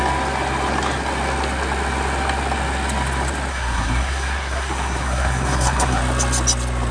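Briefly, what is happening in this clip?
Heavy earthmoving machine's diesel engine running steadily.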